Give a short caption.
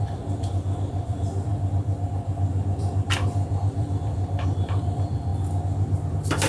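A steady low hum with a few light knocks and taps over it.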